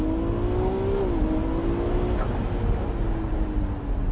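Ferrari 296 GTS's 120-degree twin-turbo V6 under hard acceleration, heard from the open cockpit with the roof down. The engine note climbs, dips briefly about one and a half seconds in, then holds and slowly sinks, over a steady rush of wind and road noise.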